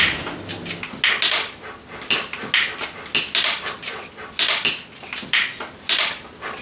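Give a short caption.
Hand bicycle pumps being worked, several at once.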